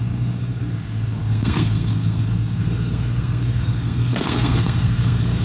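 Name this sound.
rooster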